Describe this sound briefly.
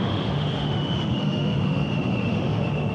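A-10 Warthog's twin GE TF34 turbofan engines running.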